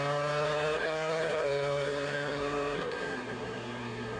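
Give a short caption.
Yamaha Tracer 900's three-cylinder engine running under the rider, pulling through the gears. Its pitch rises as it accelerates and drops at each gear change, several times over, with steadier cruising stretches between.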